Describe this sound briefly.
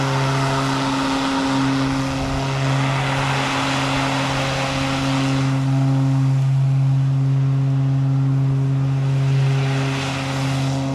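An engine running steadily at a constant speed.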